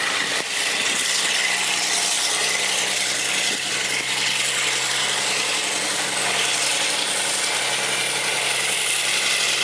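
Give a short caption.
Class 52 diesel-hydraulic locomotive D1010 Western Campaigner pulling away under power with its twin Maybach diesel engines, loud and steady.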